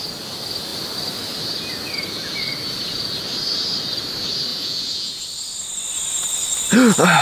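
Insects chirring in a steady high-pitched drone, which shifts to a higher pitch about five seconds in. Near the end a young man gasps twice, loud and short.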